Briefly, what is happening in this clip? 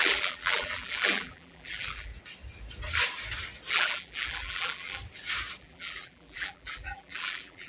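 Thin white paper rustling and crinkling faintly in irregular bursts as hands crumple and fluff a stack of cut sheets.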